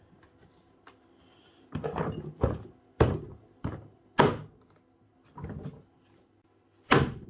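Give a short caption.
Hollow plastic knocks and thunks from a wet/dry vacuum's housing and gaskets being pressed in and handled during reassembly: a string of irregular impacts.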